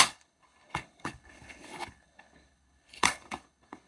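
Clear plastic DVD case snapping open with a sharp click, followed by lighter plastic clicks and handling noise, then another cluster of sharp clicks near the end as the disc is pried off the case's centre hub.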